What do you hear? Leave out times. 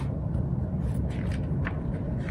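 Hardcover picture book being opened and its pages turned: scattered soft paper rustles and light clicks over quiet room tone.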